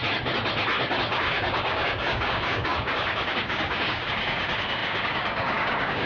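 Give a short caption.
New York Central steam locomotive No. 3128 passing close at speed: rapid, rhythmic exhaust chuffs over the steady rumble and clatter of its wheels on the rails.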